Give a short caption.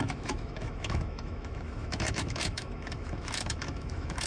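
Irregular light metallic clicks and rattles from a 10 mm socket wrench being worked on the nuts of a car radio mounting bracket, snugged just enough to hold.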